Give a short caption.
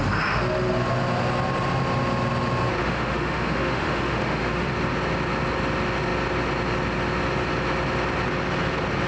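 Hagie self-propelled sprayer's diesel engine idling steadily just after being started, warming up.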